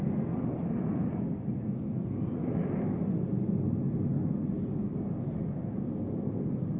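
Steady jet engine noise from a formation of aerobatic jets flying past, swelling slightly about half a second in and holding.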